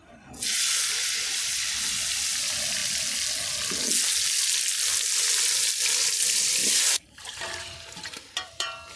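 Potato and cauliflower pieces frying in hot mustard oil in a kadai, a loud sizzle that starts suddenly about half a second in and grows louder partway through. It cuts off abruptly, and a few light knocks follow.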